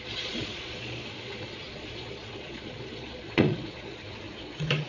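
Thin, watery potato gravy simmering in a kadai, a steady bubbling hiss. A knock comes about three and a half seconds in, and a few sharp clicks come near the end, the last of them the loudest.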